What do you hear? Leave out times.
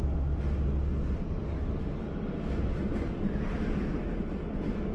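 City bus in motion heard from inside the cabin: a steady loud rumble of drivetrain and road noise, with a faint whine above it.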